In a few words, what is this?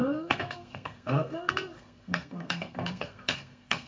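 spoon on glass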